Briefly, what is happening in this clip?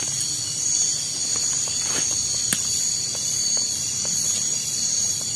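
Forest insect chorus at night: crickets and other insects keep up a steady high-pitched trilling.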